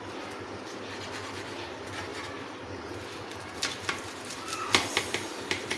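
Kitchen knife cutting through toasted flatbread doner wraps on a metal plate. There are a few short sharp clicks and taps about three and a half seconds in and a cluster between four and a half and five and a half seconds in, over a faint steady background hum.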